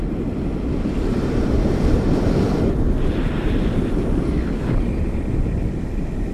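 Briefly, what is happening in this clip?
Airflow of a paraglider in flight buffeting an action camera's microphone.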